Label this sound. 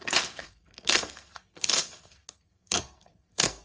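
slime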